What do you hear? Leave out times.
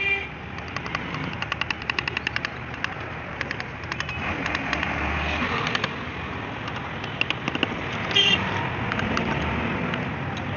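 Hand-pushed carving gouge cutting and scraping through wood, many small crisp cuts, over steady road-traffic noise.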